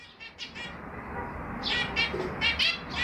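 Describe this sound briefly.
Lovebirds calling: quick runs of sharp, high-pitched chirps and squawks.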